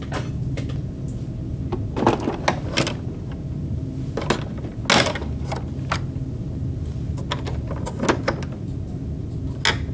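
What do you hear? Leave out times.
Scattered sharp plastic clicks and snaps from a Lexmark MX72x/MX82x automatic document feeder's covers and green-latched feed roller assembly being opened and unlatched by hand, over a faint low hum.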